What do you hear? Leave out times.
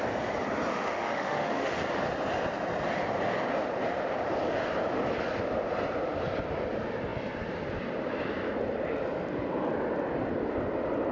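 Finnair Embraer ERJ-170 jet's twin General Electric CF34-8E turbofans at take-off power through the take-off roll and climb-out.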